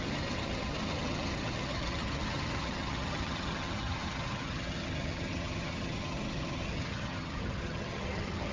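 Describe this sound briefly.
Suzuki K6A 660 cc three-cylinder engine idling steadily with the air conditioning switched on while the system is being recharged with refrigerant.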